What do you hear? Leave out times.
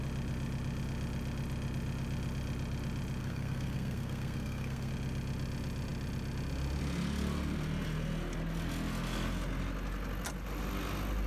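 A few faint clicks as the control panel buttons are pressed.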